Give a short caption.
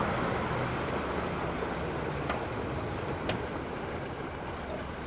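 A small fishing boat under way: its engine running with water rushing along the hull.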